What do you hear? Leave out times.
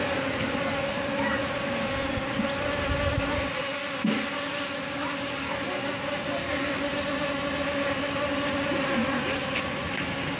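Insects buzzing in flowering vegetation: a faint, steady low buzz.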